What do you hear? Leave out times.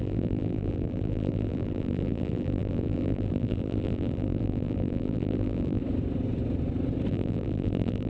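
Dual-sport motorcycle riding along a gravel trail.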